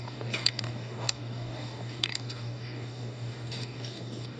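Aerosol spray-paint can being handled and shaken while its target is repainted: a few sharp, irregular clicks of the can's mixing ball, over a steady low hum.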